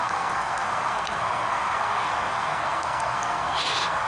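A steady, even hiss with a few faint scattered clicks and a brief swish near the end, as a dead branch is handled and moved through reeds over floodwater.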